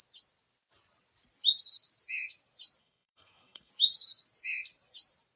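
Birds chirping: short, high chirps in scattered clusters with brief silences between, as a forest ambience.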